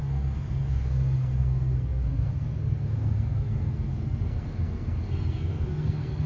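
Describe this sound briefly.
A steady, loud low rumble, like engine or road noise.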